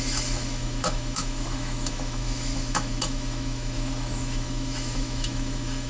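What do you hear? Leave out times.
Small, sharp metallic clicks and ticks, about half a dozen spaced unevenly, as steel tweezers work against a brass padlock core and its parts during disassembly, over a steady low hum.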